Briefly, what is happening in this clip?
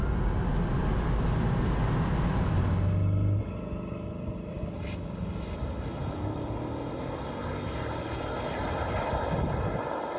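Cabin sound of hypercars accelerating flat out at very high speed.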